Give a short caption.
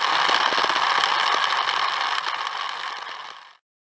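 Line trimmer running at steady speed while cutting grass.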